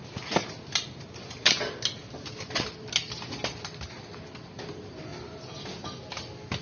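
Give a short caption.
Irregular sharp clicks and light knocks, scattered and uneven in spacing, from hand work in a body shop.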